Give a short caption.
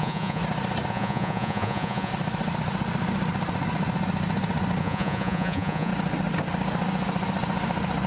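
Gravy sizzling and bubbling on a large iron tawa as a wooden spatula stirs it, under a steady low engine-like drone.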